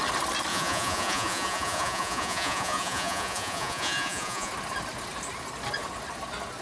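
Small narrow-gauge diesel locomotive running past with its train of open carriages rolling behind, a steady whine over the engine and wheel noise and a few clicks from the wheels on the track. The sound slowly fades as the locomotive moves away and the carriages go by.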